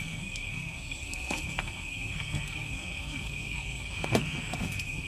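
Night insects such as crickets trilling steadily and high-pitched. A few faint clicks sound over them, the sharpest about four seconds in.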